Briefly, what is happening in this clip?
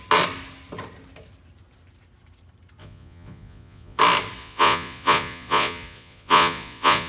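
Slack adjuster on a Peterbilt semi's drum brake being backed off with a wrench, clicking step by step as the brake shoes are released from the drum.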